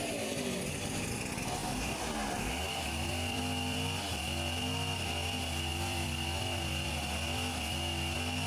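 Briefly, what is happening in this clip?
Gasoline chainsaw running loud and steady at high revs, cutting into a mahogany log.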